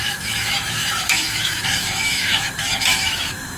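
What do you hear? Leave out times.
A metal spoon stirring milk and semolina in a stainless-steel pot over medium heat as the semolina cream begins to thicken, a faint steady swishing.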